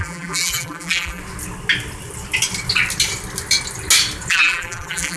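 A metal spoon and a perforated metal wok ladle clink and scrape against each other and against a carbon-steel wok as fried egg foo young patties are lifted out of the oil. The clinks are irregular and come from about half a second in, with the loudest about three and a half seconds in.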